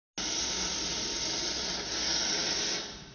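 Small mOway robot's gear motors running as it drives across the table: a steady whirring hiss that starts abruptly a little under half a second in and stops about three seconds in, followed by a couple of faint clicks.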